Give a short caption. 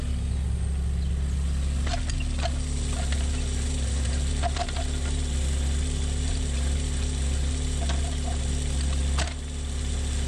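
Kubota KX015-4 mini excavator's diesel engine running steadily as it digs a trench, with scattered clinks and scrapes as the bucket works through soil and stones.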